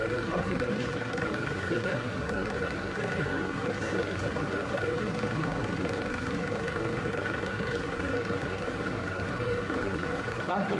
sewer works site early in the morning, water pump, a man comes around looking for his dog and bums a cigarette
the city, the country & me: february 6, 2014